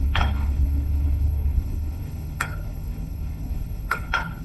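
Metal teaspoon clinking against a ceramic espresso cup while stirring: five light clinks, three of them close together near the end, over a faint low hum.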